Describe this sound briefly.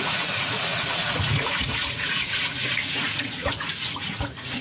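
Kitchen tap running hard into a cast iron skillet in a stainless steel sink while a bristle brush scrubs the pan.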